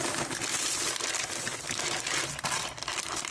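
Plastic shopping bag and snack wrappers crinkling and rustling continuously as packaged snacks are pulled out and handled.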